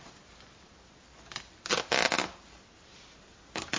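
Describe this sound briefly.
Aged burlap seat cover on an 1830s Biedermeier chair being torn open by hand: five short rips of coarse fabric, the last the loudest.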